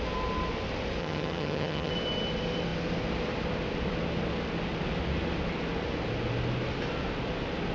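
SEPTA Silverliner IV electric commuter railcar moving slowly along the platform close by: a steady noise with a low hum running under it.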